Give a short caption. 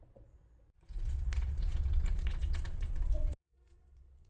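Coconut oil sizzling and crackling under a banana leaf in a hot iron pan.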